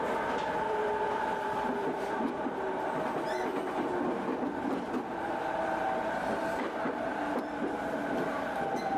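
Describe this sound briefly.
E217 series electric train running, the whine of its Mitsubishi IGBT-VVVF inverter and traction motors sliding slowly down in pitch over a steady rumble of wheels on rail, with a few clacks.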